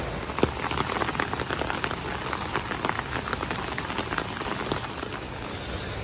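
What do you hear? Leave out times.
Light rain pattering on leaves and foliage: a steady hiss.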